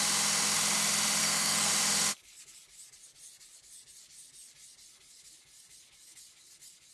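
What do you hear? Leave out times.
Belt grinder grinding a leaf-spring steel draw knife blade: a loud, steady hiss of steel against the abrasive belt.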